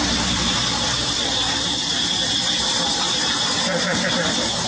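A macaque gives a quick run of four or five short, high squeals about four seconds in, over a steady background hiss.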